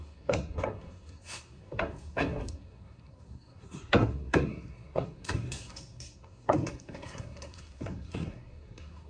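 Irregular metal clunks and knocks of a new front strut-and-coil-spring assembly being worked up into a pickup's wheel well, knocking against the suspension as its top studs are lined up with the mount. The loudest knocks come about three and a half seconds in and again about six and a half seconds in.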